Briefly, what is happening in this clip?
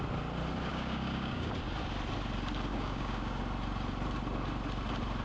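Motorcycle engine running steadily while riding over a rough, rocky dirt track, its pitch shifting a few times with the throttle, over a steady rushing noise.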